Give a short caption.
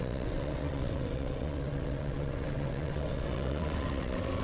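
Motorcycle on the move, engine running under a steady rush of wind and road noise.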